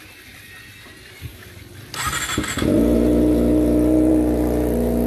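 Kawasaki ZX25R's 250 cc inline four-cylinder engine, breathing through a Yakuza R7 underbelly aftermarket exhaust, starting up about two seconds in and settling into a loud, steady neutral idle at low rpm, not yet revved.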